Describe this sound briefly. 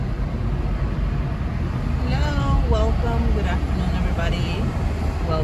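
Road noise heard from inside a moving car: a steady low rumble of engine and tyres.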